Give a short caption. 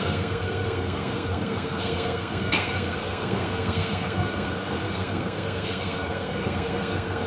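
Factory machinery running.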